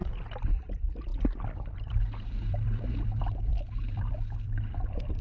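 Muffled underwater sound: the boat's engine making a steady low drone, with gurgling water and scattered faint clicks and taps.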